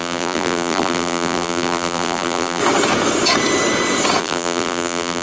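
Light clicks and taps of a hand tool and T25 screws being handled while the screws are loosened from a car's air filter box cover, over a steady hiss; the sharpest click comes about three and a half seconds in.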